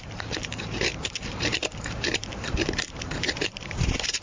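D2-steel bushcraft knife carving hard, knotty Osage orange wood: a quick, irregular run of short scraping cuts as curls are shaved off the stick, about four or five strokes a second. A dull thump comes about four seconds in.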